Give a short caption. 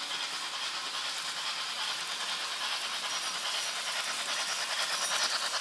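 Märklin H0 model train running on sectional track: a steady rattle and hum of its wheels and motor.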